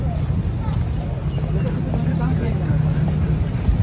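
Outdoor walking ambience: a steady low rumble with faint voices of passers-by in the background.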